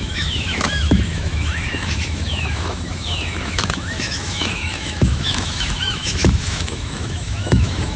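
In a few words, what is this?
ox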